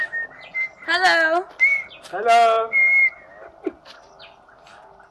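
Outdoor animal calls: clear whistled bird notes, with two loud quavering, wobbling cries about one and two seconds in. The last two seconds are quieter.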